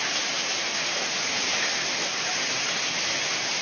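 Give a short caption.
Heavy storm downpour of rain and hail pelting down, a loud, steady, unbroken hiss.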